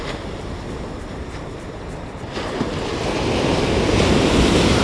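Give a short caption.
Ocean surf washing in around the feet: a steady wash of small breaking waves.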